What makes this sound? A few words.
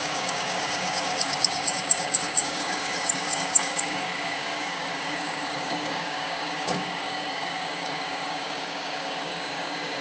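drill press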